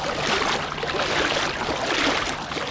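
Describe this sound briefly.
Shallow sea water lapping and sloshing close around the camera at the surface, a steady wash with irregular surges.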